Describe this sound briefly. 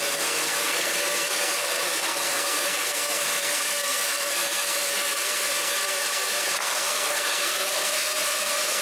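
Small quadcopter's electric motors and propellers humming steadily in flight, a steady pitch over a broad hiss.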